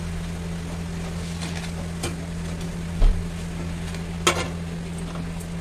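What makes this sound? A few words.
slotted spoon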